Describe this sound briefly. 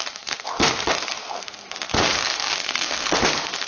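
Fireworks finale: a rapid, continuous barrage of aerial shells bursting, with many sharp bangs over a steady crackle.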